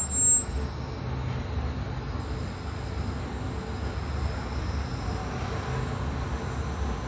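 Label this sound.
test tone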